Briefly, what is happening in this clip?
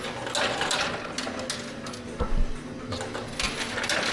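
Coin pusher machine running: coins clatter and clink as they drop onto the sliding pusher shelf, over the machine's steady mechanical hum.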